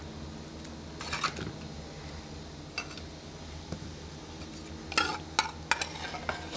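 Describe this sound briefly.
Spoon scraping and clinking against a clay bowl as beans are scooped into a blender jar: a few separate scrapes.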